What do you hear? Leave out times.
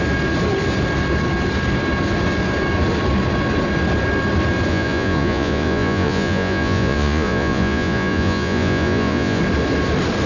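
Two-bay covered hopper cars of a freight train rolling past, a steady rumble of steel wheels on rail with scattered clicking over the rail joints. A thin high-pitched squeal holds steady underneath.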